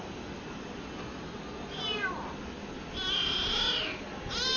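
Young orange kitten meowing four times, high thin calls, the longest and loudest about three seconds in.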